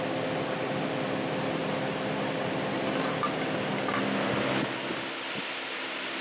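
Steady mechanical hum of shop refrigeration or ventilation with a low droning tone, thinning out about four and a half seconds in. A few light taps partway through as the kitten knocks the empty plastic soda bottle about.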